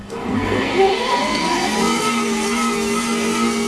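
Hercus PC200 small CNC lathe's spindle starting up, a rising whine that climbs for about two seconds and then settles into a steady running hum.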